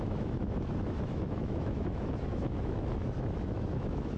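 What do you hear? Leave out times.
Steady rumble of tyre and wind noise from a car driving at highway speed, with no changes or separate events.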